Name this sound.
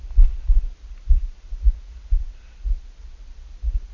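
footsteps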